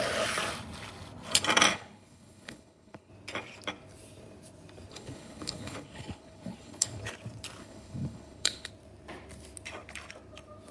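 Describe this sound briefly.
LEGO bricks being handled and snapped onto a round plate: scattered light plastic clicks and taps.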